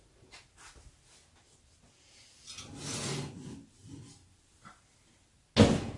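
Kitchen handling sounds as the oven is opened, with a longer scraping rub about halfway through, then a single sharp clunk near the end as a heavy enamelled cast-iron Dutch oven is set down on a glass-ceramic cooktop.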